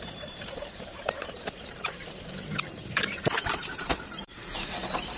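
Light, scattered clicks and knocks of hands handling the radiator, its fittings and the rubber radiator hose in a car's engine bay, growing busier about three seconds in.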